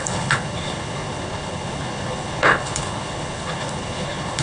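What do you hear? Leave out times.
Chef's knife slicing kamaboko fish cake and knocking on the cutting board: a few isolated sharp knocks.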